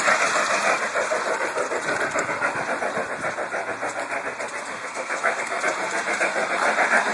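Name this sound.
model train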